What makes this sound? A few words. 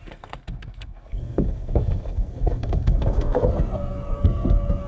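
electric motor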